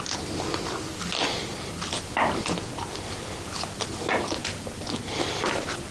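Broken glass shards crunching and clinking in a handful of sharp, irregular clicks as they are handled and held to the mouth.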